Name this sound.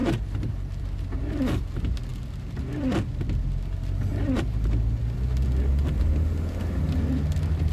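windscreen wiper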